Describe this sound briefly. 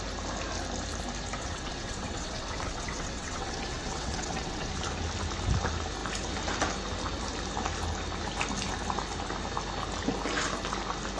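Chicken masala gravy simmering and bubbling in a clay pot, a steady soft hiss, with a few sharp knocks and scrapes of a spoon as mashed tapioca is layered on top.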